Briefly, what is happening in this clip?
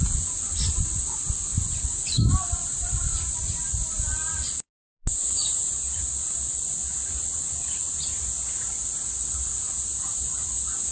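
Steady, high-pitched drone of insects in farmland.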